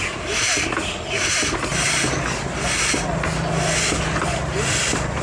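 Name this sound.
air pump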